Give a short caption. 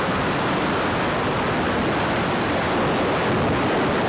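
Loud, steady rush of wind over the microphone mixed with road noise from a car travelling at highway speed.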